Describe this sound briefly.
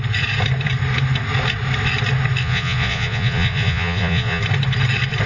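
Off-road desert race truck driving at speed on a dirt track, heard from inside the cab: the engine runs steadily with an even pitch under a constant wash of tyre, gravel and chassis noise.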